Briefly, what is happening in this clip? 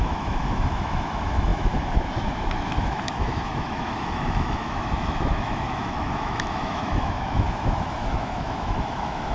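Small multirotor drone's propellers whirring steadily.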